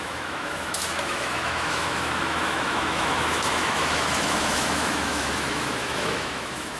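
Street traffic: a motor vehicle passing, its noise swelling for a few seconds and then fading, over a low steady engine hum.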